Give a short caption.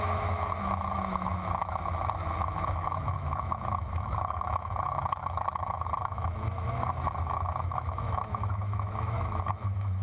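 Onboard a dirt-track race car.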